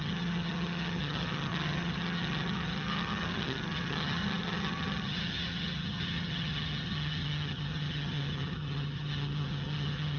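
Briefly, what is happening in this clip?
Dodge Neon race car's four-cylinder engine running hard at racing speed. Its pitch climbs and drops in a repeating cycle, several times over, as the throttle comes on and off, over steady wind and road noise.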